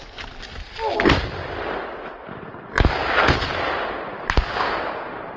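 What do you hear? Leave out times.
Gunshots from a hunting shotgun.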